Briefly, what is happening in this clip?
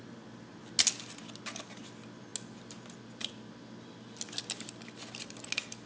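Plastic action figure being handled and posed: scattered sharp clicks and taps of its hard plastic joints and parts.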